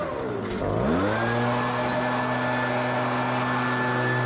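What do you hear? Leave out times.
Engine of a Hustler Trimstar 52-inch walk-behind mower running at a steady speed.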